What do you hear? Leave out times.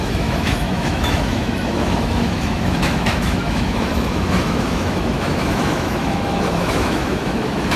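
Mixed freight cars of a manifest train rolling past at close range. The steel wheels give a steady rumble with irregular clacks over the rail joints and crossing.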